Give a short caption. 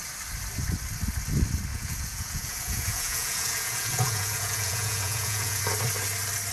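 Water gushing and splashing in a water-filled plastic barrel sunk in the ground, a steady hiss.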